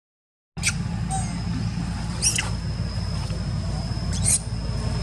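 Long-tailed macaques squeaking, starting about half a second in: three short, sharp, high-pitched calls roughly two seconds apart, over a steady high whine.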